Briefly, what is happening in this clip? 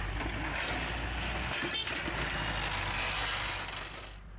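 A compact tracked excavator's engine running steadily.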